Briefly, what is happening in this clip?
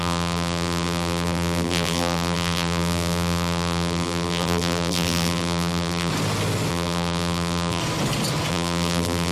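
Tracked hydraulic excavator's diesel engine running steadily, its note stepping up and down as the hydraulics take load while the bucket works the top of a stone wall. A few sharp knocks of the bucket striking stone stand out.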